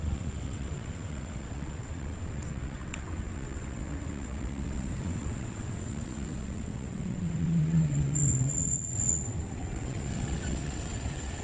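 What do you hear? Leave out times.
City street traffic with a constant low rumble.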